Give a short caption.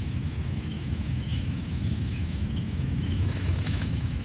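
A steady, high-pitched chorus of insects, unbroken throughout, over a low steady rumble.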